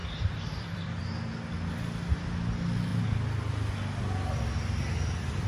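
A low engine hum that slowly grows louder, with a few small metallic clicks from a watch's case back being worked open.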